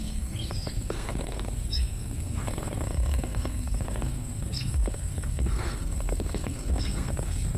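Outdoor ambience of scattered light taps and clicks, with a short chirp-like bird call about every two seconds and a steady high-pitched hiss.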